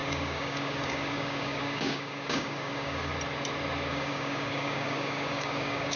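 Two sharp metal clicks about one and a half seconds in, half a second apart, and a lighter tick near the end, as the synchronizer is fitted onto the shaft of a T5 manual transmission. A steady mechanical hum runs underneath.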